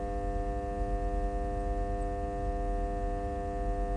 Weißwasser, Germany - Transformer house 1 - electrical hum
The electricity drives water pumps that keep the mine from flooding.
Weißwasser/Oberlausitz, Germany, October 2016